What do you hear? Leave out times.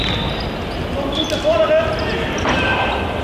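Indoor football in a sports hall.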